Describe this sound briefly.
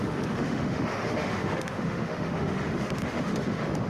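Steady rush of wind buffeting the microphone at the open window of a fast-running Indian express train, over the continuous low rumble of the coaches on the track.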